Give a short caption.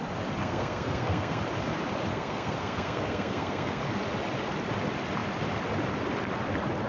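Rushing mountain stream running steadily.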